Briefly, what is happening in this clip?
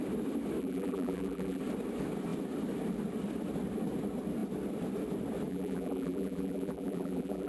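A steam-hauled train running, heard from on board: a steady rumble of the moving train.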